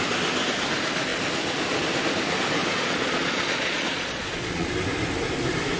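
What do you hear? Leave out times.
Reading & Northern 2102, a 4-8-4 Northern steam locomotive, working very hard at full throttle, its exhaust at the stack roaring as it passes close by with its train.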